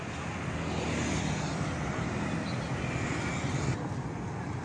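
Street traffic on a city road: a steady hum of car and motorbike engines and tyres, growing louder about a second in and dropping back suddenly about four seconds in.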